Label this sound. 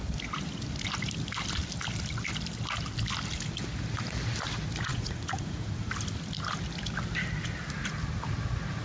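puddle splashing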